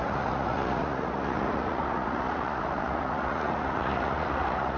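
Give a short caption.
Steady traffic noise from heavy lorries and cars passing on a dual carriageway: tyre noise on the asphalt with the low rumble of diesel engines underneath.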